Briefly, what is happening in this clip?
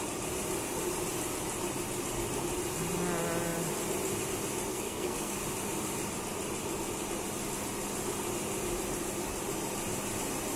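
Reciprocating air compressor running steadily, pumping air for the CNC machines: a continuous mechanical drone with a steady hum.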